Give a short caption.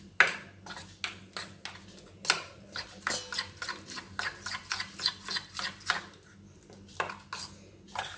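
Flour and ghee being rubbed together by hand in a small stainless steel bowl: runs of quick scraping and rattling strokes against the bowl.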